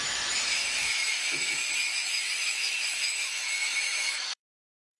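Angle grinder with a cut-off disc cutting through a metal tube: a steady high whine over a grinding hiss. It cuts off suddenly about four and a half seconds in.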